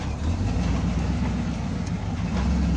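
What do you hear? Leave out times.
Off-road vehicle's engine running steadily at low speed on a rough dirt trail, with scattered clicks and knocks from the vehicle jostling over the bumps.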